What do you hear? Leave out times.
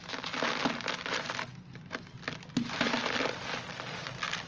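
Dry sand-cement chunks crumbling between bare hands and gritty cement powder pouring and being raked in a tub: a dense, crunchy crackling.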